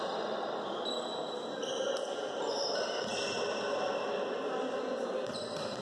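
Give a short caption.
Volleyball play in a large echoing gymnasium: the ball is struck a few times with sharp smacks, over a steady hall noise.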